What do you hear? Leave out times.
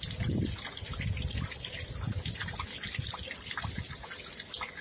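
Steady rain falling, a dense patter of drops on the wet ground and puddles, with occasional low rumbles on the microphone.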